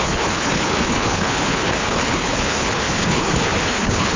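Steady rush of wind over the microphone of a sport motorcycle riding at speed, with road and engine noise beneath it.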